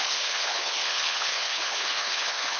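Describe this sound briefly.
The Bad Urach waterfall (Uracher Wasserfall) pouring down a moss-covered rock face, heard close up as a steady rush of falling and splashing water.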